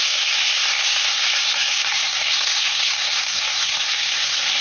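Pork pieces sizzling in hot lard in a glazed clay cazuela, a steady frying hiss, while a metal spoon stirs the meat with a few faint clicks.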